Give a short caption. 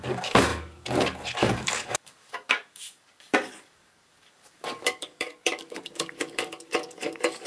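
Metal microwave-oven parts and hand tools clinking, knocking and rattling against a wooden workbench as the oven is taken apart. The noise comes in several bursts.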